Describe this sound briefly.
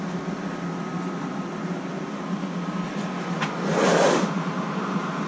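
Fleece liners being handled and stuffed into a storage bin.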